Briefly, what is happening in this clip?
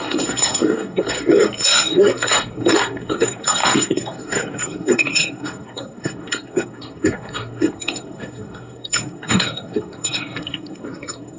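Close-up crunchy chewing of spoonfuls of hot cocoa cereal with marshmallows in milk, a dense run of small crackles.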